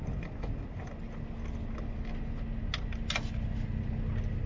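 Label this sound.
wrench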